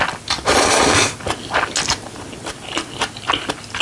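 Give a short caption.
Close-miked chewing of ramen noodles and seafood, with many small wet mouth clicks.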